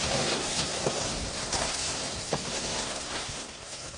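Foam packing peanuts rustling and rubbing against each other and the cardboard box as hands rummage through them, with small clicks, louder at first and dying down toward the end.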